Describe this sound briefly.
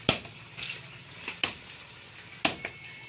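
Bolo knife chopping through the bill and head bone of a billfish on a plastic cutting board: about ten sharp chops at irregular intervals.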